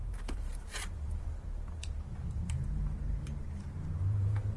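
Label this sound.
shift cables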